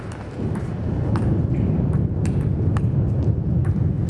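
Table tennis rally: a celluloid ball struck back and forth, sharp pings of ball on bat and table about every half second to a second. Underneath, a low background noise swells about a second in.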